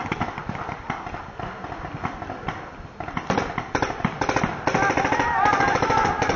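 Paintball markers firing: scattered shots at first, then rapid, dense volleys from about three seconds in, with voices shouting over them near the end.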